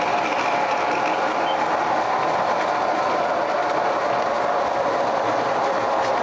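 MTH O-gauge model subway train running along the track: a steady whine over an even rolling noise, with faint clicks from the wheels on the rails.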